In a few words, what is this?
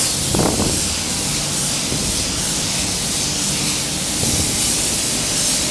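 spray gun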